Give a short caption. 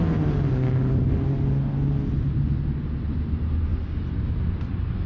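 Road traffic.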